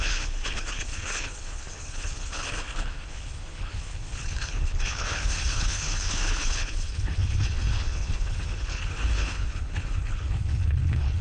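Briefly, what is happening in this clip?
Snowboard sliding over packed snow, its edge scraping in swelling surges as the rider turns, over a steady low rumble of wind buffeting the microphone.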